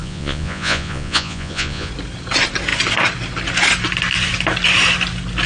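Close-up eating sounds: chewing on lo mein, with scattered light clicks and taps of a plastic fork and hands against a takeout container, over a steady low hum.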